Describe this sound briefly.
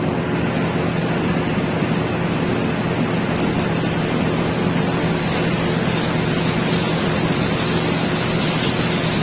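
Flour-dredged butterfish fillets sizzling in hot oil in a stainless steel skillet.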